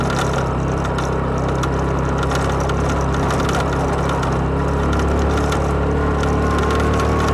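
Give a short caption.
ATV engine running under way on a rocky gravel trail.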